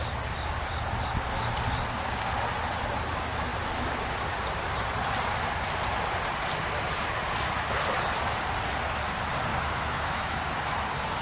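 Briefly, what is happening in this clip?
Outdoor insect chorus, a steady high-pitched drone.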